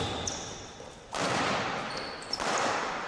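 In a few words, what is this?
badminton racket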